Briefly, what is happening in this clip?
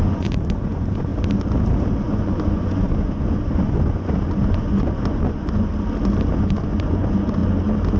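Steady wind rush and road rumble from a road bike ridden at race speed, with wind buffeting the microphone.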